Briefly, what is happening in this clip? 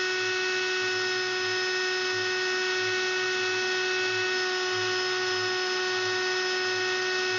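Stepper motors of a CNC flat coil winder whining steadily as it lays extremely fine wire into a spiral coil, with a low regular pulsing underneath.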